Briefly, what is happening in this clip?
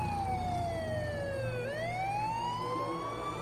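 Emergency vehicle siren wailing in slow sweeps.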